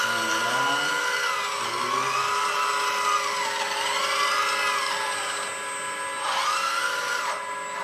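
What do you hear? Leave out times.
LESU Komatsu PC360 1/14 RC hydraulic excavator's electric hydraulic pump running under load, its whine rising and falling in pitch as the upper structure is slewed around.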